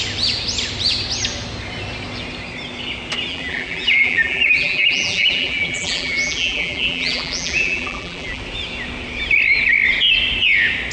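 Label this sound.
bird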